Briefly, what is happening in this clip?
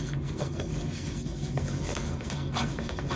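Paper and sticker sheets being handled: light rustling with many small scattered clicks and taps, over a steady low hum.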